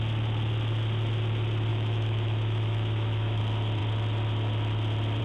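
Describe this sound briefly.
Single-engine light aircraft's engine and propeller droning steadily in flight, heard loud inside the cabin, with a strong low hum.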